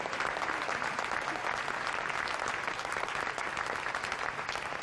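Audience applauding, with many hands clapping at once in a dense, steady patter.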